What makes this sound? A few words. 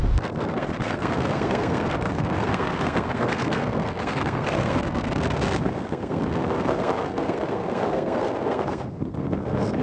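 wind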